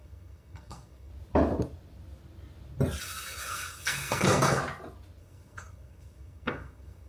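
Kitchen tap running for about two seconds, between sharp knocks of things set down on the counter.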